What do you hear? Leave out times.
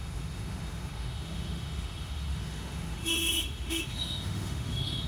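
Road traffic with a steady low rumble and short vehicle-horn toots now and then.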